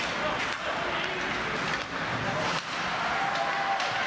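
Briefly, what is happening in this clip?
Ice hockey rink during play: spectators' indistinct shouts and calls over a steady arena din. A few sharp knocks from sticks, puck or boards stand out.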